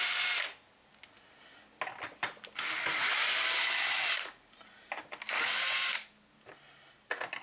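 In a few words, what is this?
cordless drill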